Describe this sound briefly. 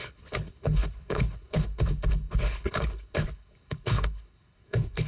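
Thick white slime being squeezed, folded and pressed by hand, giving dense runs of small crackling clicks and pops, with short pauses between handfuls.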